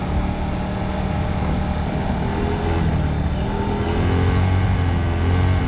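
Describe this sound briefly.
Scooter's motor running during the ride. Its pitch drops and climbs again a few times as the scooter slows and picks up speed, with a thin steady whine above it.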